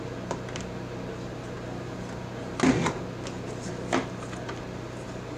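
Two sharp knocks about a second and a half apart, the first followed at once by a lighter tap, over a steady low hum.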